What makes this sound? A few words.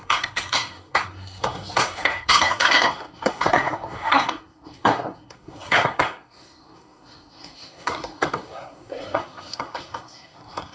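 spoon and pan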